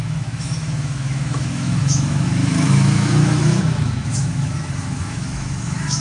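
A low vehicle engine rumble that swells to its loudest about halfway through and then eases off, as of a passing motor vehicle. It is joined by a couple of faint light clicks.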